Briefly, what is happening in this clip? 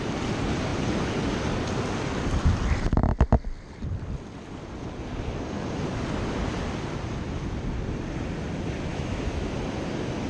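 Surf washing up the shore, with wind on the microphone.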